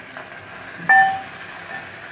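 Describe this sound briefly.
Metal ladle clinking and scraping against a metal pot while stirring onion, garlic and curry leaves frying in oil, about eight ringing clinks at an uneven pace.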